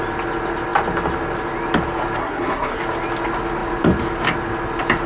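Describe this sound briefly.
Light clicks and taps of small objects being handled by gloved hands at a dyeing work table, about six in all.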